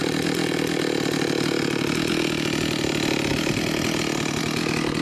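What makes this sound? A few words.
chainsaw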